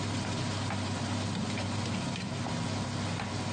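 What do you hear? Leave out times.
Pork, onion, garlic and tomato sizzling in a frying pan while the onion caramelizes, with scattered small pops and clicks. A steady low hum runs underneath.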